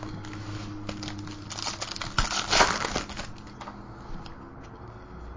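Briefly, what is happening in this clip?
Baseball card pack wrapper being crinkled and torn open by hand: irregular crackling bursts.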